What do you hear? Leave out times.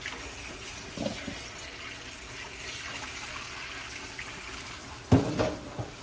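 Tap water running into a metal bowl in a stainless steel sink while chopped duck is rinsed by hand.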